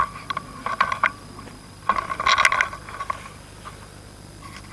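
Fishing reel on a feeder rod ratcheting in short bursts as a hooked fish is played, the loudest spell in the middle.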